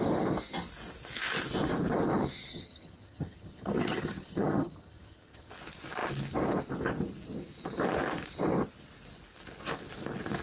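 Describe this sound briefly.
Oxy-acetylene welding torch hissing steadily while filler rod is melted into a sheet-steel seam, the weld puddle crackling and popping irregularly with a few sharper snaps.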